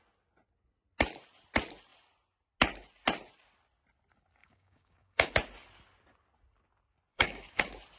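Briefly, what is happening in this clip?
Handgun shots fired rapidly, mostly in quick pairs, in several strings separated by short pauses while the shooter works through a practical-shooting stage.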